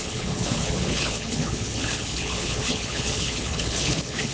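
Kitchen tap running steadily into a sink, with water splashing over a cutting board being washed under it.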